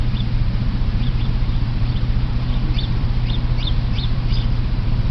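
A small bird gives a quick series of short, high chirps over a steady low hum, the chirps clustering around the middle.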